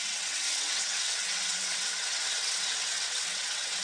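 Beef topside joint searing in hot rapeseed oil in a frying pan: the sizzling starts suddenly as the meat goes into the oil and then holds steady.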